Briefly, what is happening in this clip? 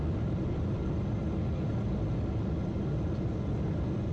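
Steady cabin noise of a Boeing 777-300ER on its descent, heard from a window seat beside its GE90 engine: a loud, even low rumble with faint steady whine tones.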